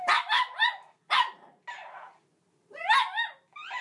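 Shih Tzu puppy barking at a sock monkey toy: short, high yappy barks in quick bursts of two or three, with a few single barks between them.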